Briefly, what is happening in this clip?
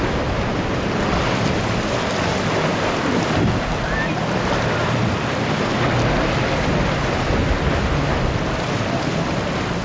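Outboard boat engine running steadily under the rush of breaking waves and spray, with wind buffeting the microphone and a few short thumps.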